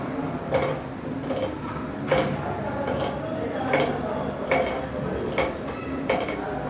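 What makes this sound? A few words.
ticking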